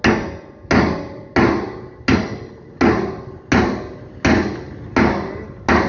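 Steady blows on a machete blade cutting through the top of a steel drum, about eleven strikes roughly 0.7 seconds apart, each with a ringing decay.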